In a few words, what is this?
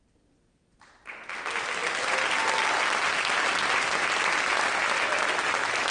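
applause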